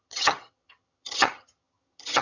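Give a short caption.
Kitchen knife chopping celery on a wooden cutting board.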